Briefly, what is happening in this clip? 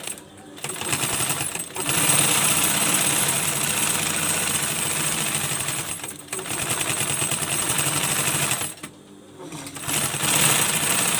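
Industrial sewing machine stitching along the edge of an EVA foam sandal sole.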